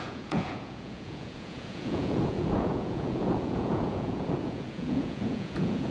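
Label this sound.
hammer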